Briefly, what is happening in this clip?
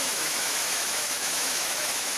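Heavy downpour falling on a corrugated tin roof: a dense, steady hiss of rain.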